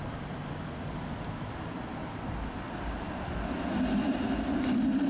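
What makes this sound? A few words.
streetcar traffic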